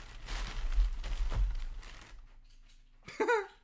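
Tissue packing paper rustling and crinkling as a hand rummages in a box and pulls out a paper-wrapped item. It lasts about two seconds, then dies down, followed by a brief vocal sound near the end.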